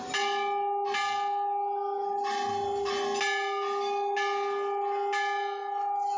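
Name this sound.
bell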